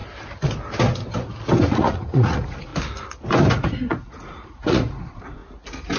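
Several irregular knocks and scrapes, the loudest about three and a half seconds in.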